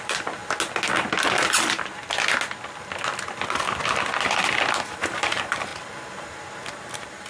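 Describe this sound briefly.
Plastic bag of frozen dumplings crinkling and rustling in irregular bursts as it is handled and shaken.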